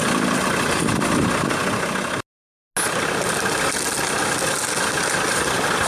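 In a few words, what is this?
vehicle engine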